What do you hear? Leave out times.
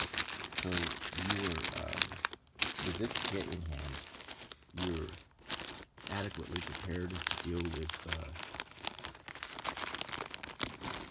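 Clear plastic wrappers and a plastic bag crinkling as hands handle sealed wound dressings and bandage packs in a car first-aid kit, an irregular crackle throughout.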